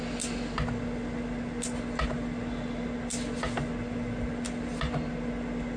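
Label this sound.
rubber stamp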